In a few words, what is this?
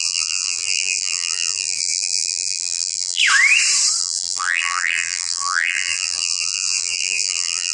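water pouring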